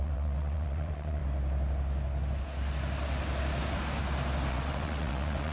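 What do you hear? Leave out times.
Wind rumbling on the microphone over surf washing onto a pebble beach, the wash swelling and easing, with a steady low hum underneath.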